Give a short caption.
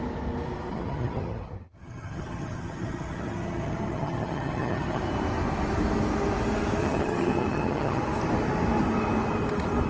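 City tram passing close by.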